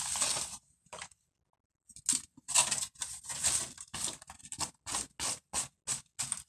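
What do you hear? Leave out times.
Aluminium foil crinkling and rustling in irregular bursts as it is handled.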